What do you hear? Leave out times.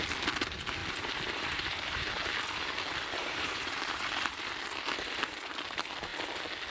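Mountain bike tyres crunching and crackling over packed snow in a steady stream of small crackles, with wind buffeting the microphone in a low rumble.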